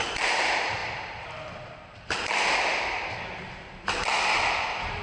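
Squash ball cracking off a racket and the court walls: three sharp hits about two seconds apart, each trailing off in a long echo around the enclosed court.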